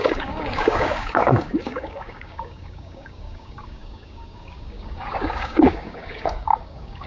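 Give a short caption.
Water splashing and sloshing as hands drag and work a mosquito net through a shallow river, in irregular spells.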